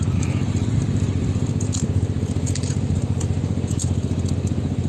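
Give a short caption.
A steady low mechanical hum, with a few faint clicks and rattles as a cast net with lead sinkers is gathered and handled.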